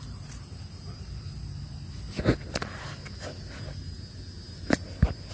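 Steady high-pitched insect chirring, with a few sharp clicks: a pair about two and a half seconds in and another pair about a second before the end.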